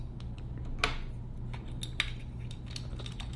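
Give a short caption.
Metal parts of an aluminium DL-44 blaster replica kit clicking and clinking as they are handled and fitted together, with a few sharper clacks.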